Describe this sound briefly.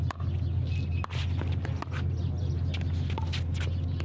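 Pickleball rally.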